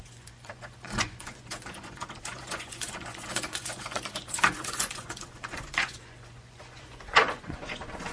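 A bunch of keys jingling and clicking against a door's lock and lever handle as the door is unlocked, a run of sharp clicks and rattles with the loudest about four and a half and seven seconds in. A steady low hum runs underneath and stops near the end.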